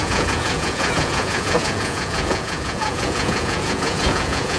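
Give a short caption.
Engine of a small park train running steadily, heard from its open carriage as it rolls along the narrow-gauge track.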